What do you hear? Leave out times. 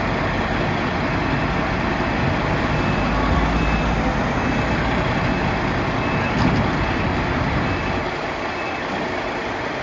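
Street noise dominated by vehicle engines, fire engines' diesels running and traffic passing.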